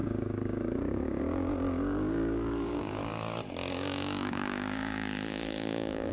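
Yamaha HL500's 500cc four-stroke single-cylinder engine pulling as the bike is ridden round a dirt track, its pitch rising and falling with the throttle. It drops briefly a little past halfway, then climbs again.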